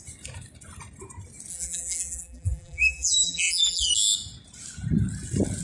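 Black-collared starlings giving a loud burst of harsh, chattering calls about three seconds in, lasting about a second and a half. Low rumbling noise follows near the end.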